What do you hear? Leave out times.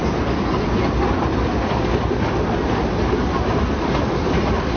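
Small steam train running along the track, heard from an open passenger car behind the locomotive: a steady rumble with the clatter of wheels on the rails.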